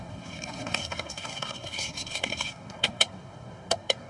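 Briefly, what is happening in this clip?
A spoon stirring honey into an oil-and-lime vinaigrette in a bowl.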